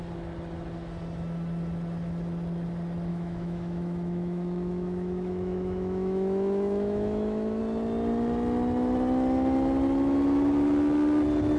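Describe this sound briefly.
BMW S1000XR's inline-four engine through an Akrapovic exhaust with the dB-killer fitted, on an engine still in break-in. It starts at a steady cruise.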